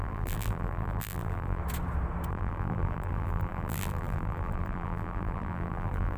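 Steady low road and engine rumble heard inside a car's cabin while driving at highway speed, with a few short clicks.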